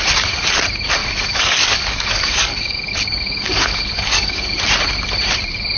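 Night insects, crickets by their sound, trilling steadily at a high constant pitch, with scattered scratching and rustling from a koala's claws on eucalyptus bark and leaf litter.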